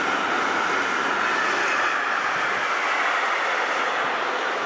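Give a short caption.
Long container freight train behind an electric locomotive passing close by.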